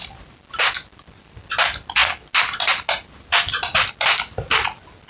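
Small pump spray bottle misting toner onto a face: a run of about a dozen short, faint hissing spurts at an uneven pace.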